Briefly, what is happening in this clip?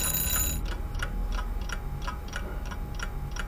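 Twin-bell alarm clock.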